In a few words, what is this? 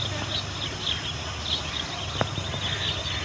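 birds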